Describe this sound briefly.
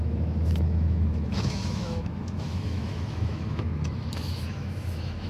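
Inside a moving car.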